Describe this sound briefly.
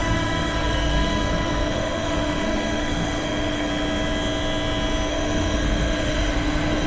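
Helicopter in flight heard from inside the cabin.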